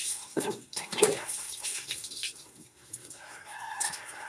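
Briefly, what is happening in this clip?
Wet, soapy skin being scrubbed with a cloth in a run of loud rubbing strokes.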